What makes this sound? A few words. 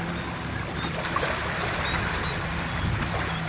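noise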